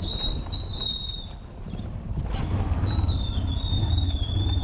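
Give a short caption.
Motorcycle being ridden, its engine running under steady wind buffeting on the microphone.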